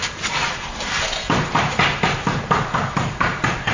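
Footsteps on hard paving, brisk and even, about three or four steps a second, starting about one and a half seconds in.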